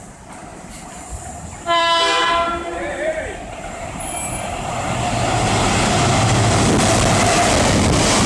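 Freightliner Class 70 diesel locomotive sounding one short horn blast about two seconds in. Then the locomotive and its train of cement tank wagons pass by, the rumble building steadily and holding loud near the end.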